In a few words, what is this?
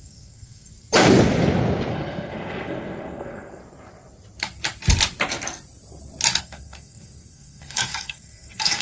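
rifle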